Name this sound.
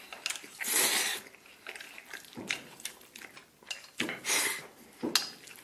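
noodle slurping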